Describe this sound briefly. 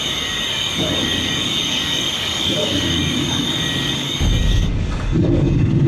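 A low, rough growl in camcorder audio, over a steady hiss with high whining tones; the narrator could not match it to any animal he knew.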